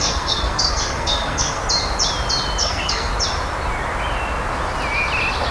Poznan, borderline of Poznan - hidden pond
afternoon ambience at a small pond hidden in a nearby groove. hum of traffic on a north exit road out of Poznan.
Poznan, Poland, 1 May 2014